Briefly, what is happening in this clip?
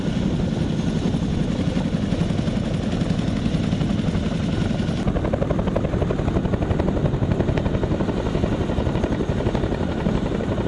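CH-47 Chinook tandem-rotor helicopter running close by: a steady, rapid rotor beat under turbine noise.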